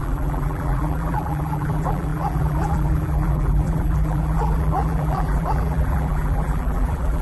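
Dog barking faintly in the background, a few short barks about two seconds in and another run of about four barks around five seconds in, over steady outdoor background noise.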